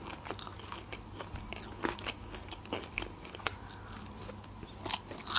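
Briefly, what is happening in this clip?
Close-up eating sounds: crisp crunching bites and chewing of a breaded fried onion ring, a run of sharp crackles throughout.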